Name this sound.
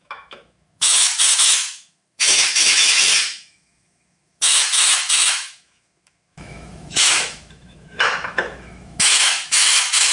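air blow gun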